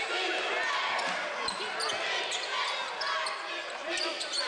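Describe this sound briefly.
Basketball shoes squeaking on a hardwood court and a basketball bouncing during live play in a large, echoing gym, with players' shouts.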